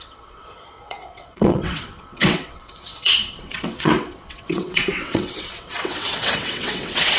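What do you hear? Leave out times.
Close-miked eating and drinking sounds.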